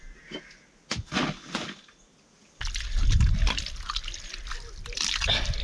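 A few faint clicks, then from about two and a half seconds in louder water sloshing and splashing in a vessel, with many small knocks.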